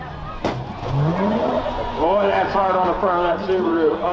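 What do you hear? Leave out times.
Engine of a stock SUV rough truck revving hard in repeated surges as it is driven over the dirt-track jumps.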